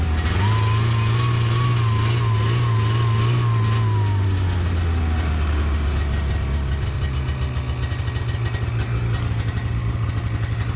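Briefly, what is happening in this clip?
Taiga Varyag 550 snowmobile's two-stroke engine running under way, its revs rising and falling several times, with a thin whine that follows the revs.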